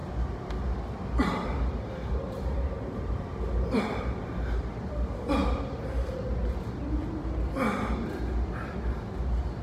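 A man breathing hard under strain from the effort of a 100 lb dumbbell Turkish get-up. There are five forceful exhales or grunts about two seconds apart, each dropping in pitch, the last one the loudest, over a low steady hum.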